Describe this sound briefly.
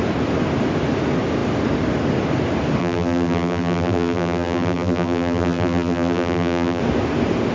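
Steady outdoor rushing noise with no distinct events.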